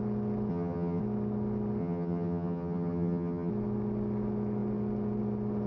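A powered parachute's engine and propeller droning at steady cruise power, loud and holding one even pitch throughout.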